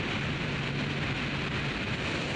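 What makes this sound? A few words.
wind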